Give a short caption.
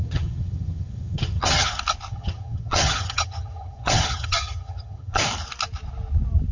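Shots from a short-barrelled 300 Blackout AR-style rifle, fired one at a time in two strings.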